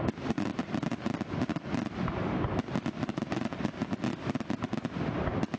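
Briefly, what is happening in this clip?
Daytime fireworks.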